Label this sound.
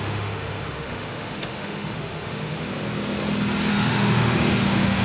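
motor vehicle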